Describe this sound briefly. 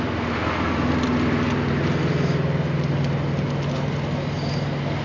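Road traffic passing.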